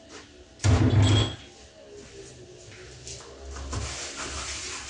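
A single dull knock about a second in, then a faint steady hiss from about four seconds in as the pot of sugar-cone syrup with lemon heats on the stove.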